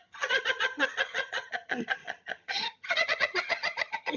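High-pitched human giggling, a long run of rapid 'ha-ha-ha' pulses with a short break partway through.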